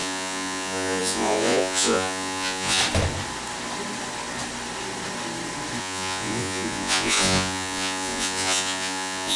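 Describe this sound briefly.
Knocks, clunks and clatter from handling a stainless-steel centrifugal juicer and its parts.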